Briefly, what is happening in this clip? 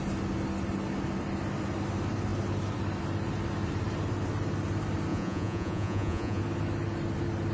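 A Hino 1J bus's diesel engine running at highway speed, heard from inside the front of the bus. It is a loud, steady engine drone whose pitch drifts a little as the bus holds speed on the road.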